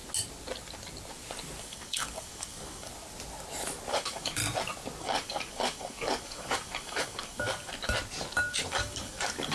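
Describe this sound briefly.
Eating sounds from a person eating rice cake soup: chewing and slurping with wet mouth noises, and now and then sharp clicks of a metal spoon and chopsticks against a glass bowl.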